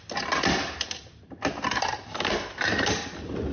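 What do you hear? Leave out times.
Small plastic toy garbage bins clattering and knocking as they are set down on the floor and handled by a toy garbage truck's lifting arm, in quick clusters of clicks and thunks.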